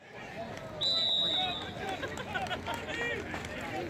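A referee's whistle blows one short, steady, high blast about a second in, the loudest sound here, over a background of many voices from players and spectators, with a shout near the end.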